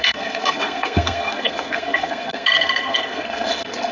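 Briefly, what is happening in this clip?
Hot ghee crackling and sizzling in an aluminium pressure cooker, with a spatula stirring and knocking against the metal in quick clicks.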